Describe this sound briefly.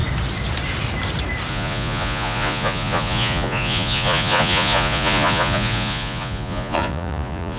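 Sugarcane leaves and stalks rustling as the cut canes are handled in the potted clump.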